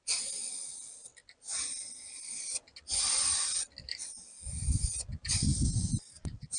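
Aerosol spray-paint can spraying in short bursts: a hiss repeated about six times with brief pauses between.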